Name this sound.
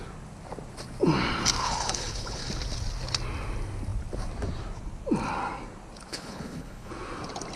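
human breathing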